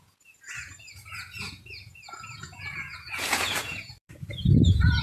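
Small birds chirping in quick, repeated short falling notes, several overlapping. About four and a half seconds in, loud low rumbling of wind buffeting the microphone starts and covers them.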